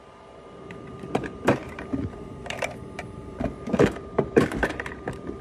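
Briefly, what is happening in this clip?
HiCOZY countertop ice maker running with a steady hum.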